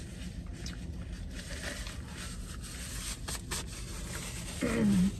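Paper rustling and tearing as a brown fast-food paper bag and a paper napkin are handled. Near the end come two short hums of a voice.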